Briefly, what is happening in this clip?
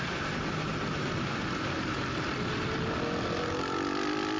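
Motorcycle engine heard from on board, pulling hard several times with its pitch climbing and falling between pulls.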